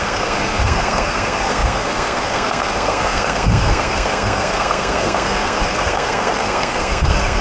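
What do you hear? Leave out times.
A fine-tip ink pen drawing short strokes on a paper tile: a soft crackly scratching over a steady hiss, with irregular soft low thumps as the hands press on and shift the tile.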